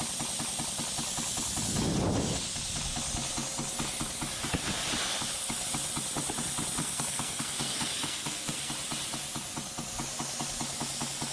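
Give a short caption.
A small brass model steam engine with a flyball governor running on the bench, hissing with a rapid, regular beat of exhaust.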